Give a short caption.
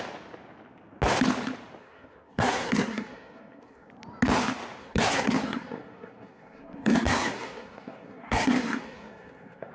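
Aerial fireworks going off close by in a rapid series.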